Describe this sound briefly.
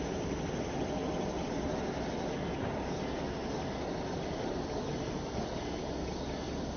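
Distant Airbus A380's four Rolls-Royce Trent 900 turbofans at idle as the airliner slows and turns after landing: a steady low rumble with a thin high hiss.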